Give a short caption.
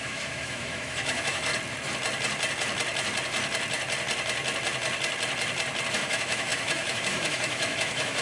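Punched-card and line-printer equipment of an IBM 1130-type computer running, with a rapid, rhythmic mechanical clatter.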